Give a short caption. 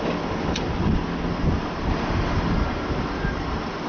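Wind rumbling over the microphone on open water, with water sloshing against a kayak's hull.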